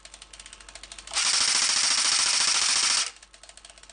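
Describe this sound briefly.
Prototype Shoei MG42 airsoft electric gun with a high-cycle motor firing full-auto bursts at a very fast rate.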